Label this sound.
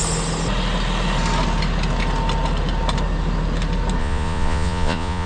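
bulldozer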